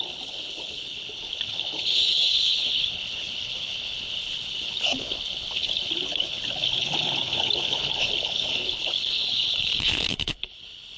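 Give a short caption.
Underwater scuba ambience.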